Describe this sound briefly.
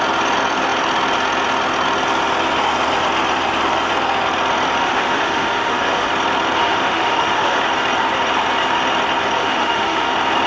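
Vertical milling machine running a shell mill that takes a light skim cut across the top of a rough casting, a steady machine hum with many fixed tones.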